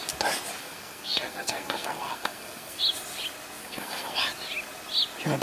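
A person whispering softly in short breathy bursts, with a brief low voiced sound near the end.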